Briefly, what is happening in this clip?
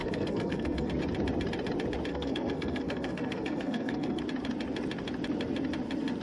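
Inch-and-a-half scale, coal-fired live steam 2-8-0 locomotive, a model of a Long Island H-10, running under steam with a rapid, even beat, heard from close on board.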